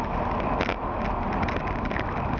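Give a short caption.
Steady wind rush and road noise at a handlebar-mounted action camera on a fast bicycle descent, with frequent irregular clicks and rattles from the bike and camera mount over the road surface.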